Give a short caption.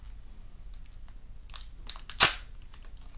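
Foil wrapper of a Pokémon card booster pack crinkling and tearing as it is opened by hand.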